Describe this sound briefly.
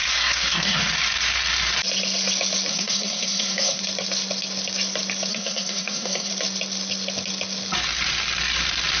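Fried rice with shrimp sizzling in a nonstick frying pan, stirred and scraped with a spatula, the spatula clicking against the pan now and then.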